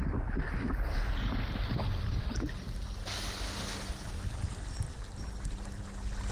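Water sloshing and splashing around a camera held at the surface, over a steady low engine drone. About three seconds in, the hiss of a jet of spraying water joins in.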